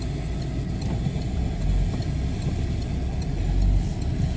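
Car's engine and tyre rumble heard from inside the cabin while it drives slowly: a steady low rumble that swells briefly about two seconds in and again near four seconds.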